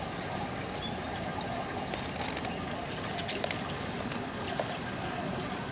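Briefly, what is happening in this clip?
Steady trickle of running water, with a few brief bird chirps and a couple of sharp clicks.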